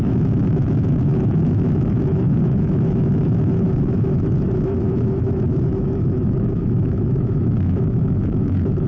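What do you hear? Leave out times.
Motorcycle engine pulling steadily at high speed in sixth gear, mixed with heavy wind rush over the handlebar-mounted camera's microphone.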